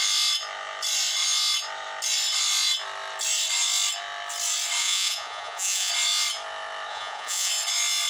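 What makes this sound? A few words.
bench grinder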